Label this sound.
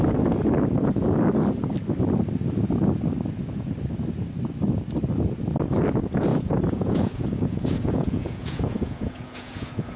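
wind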